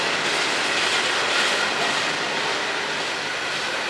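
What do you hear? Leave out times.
CSX freight train's hopper cars rolling past on the rails, wheels clattering, with a thin high squeal from the wheels.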